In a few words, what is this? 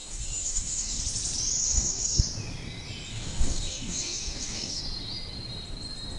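birds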